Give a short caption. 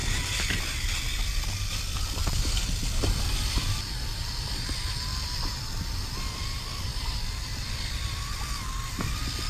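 Electric drivetrain of an Axial Capra RC rock crawler whining as it crawls, the whine wavering up and down in pitch with the throttle. Low rumble runs underneath, with scattered sharp clicks and knocks.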